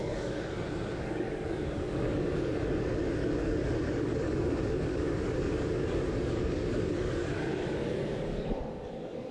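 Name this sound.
air handler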